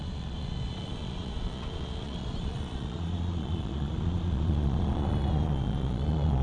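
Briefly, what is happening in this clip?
Eachine E58 pocket quadcopter's small coreless motors and propellers whining steadily in flight, the pitch wavering slightly as the throttle changes.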